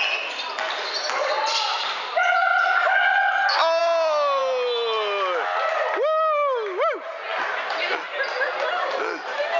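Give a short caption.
Basketball game in a large hall: the ball bouncing on the hardwood floor, short sneaker squeaks, and shouting from players and spectators.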